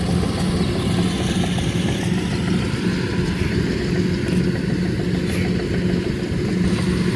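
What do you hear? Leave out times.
Rice combine harvester's diesel engine running steadily, a continuous low drone with no breaks or changes in speed.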